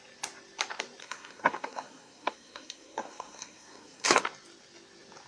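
Hands handling a cardboard box of pastels: scattered light clicks and rustles of the box and its wrapping, the loudest about four seconds in.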